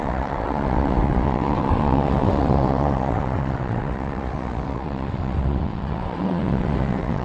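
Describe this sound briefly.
Road traffic at a city intersection: cars drive past with steady tyre noise and engine hum, the hum swelling and fading as vehicles come and go.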